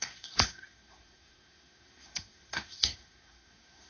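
Oracle cards being flipped and laid onto a pile: about five faint, sharp clicks in two groups, near the start and again around the middle.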